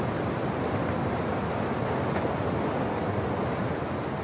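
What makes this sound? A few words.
waterfall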